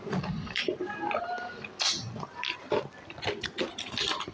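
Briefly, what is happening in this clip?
Close-miked eating: crisp aloo papad dipped in custard kheer being bitten and chewed, with sharp crunches at irregular intervals.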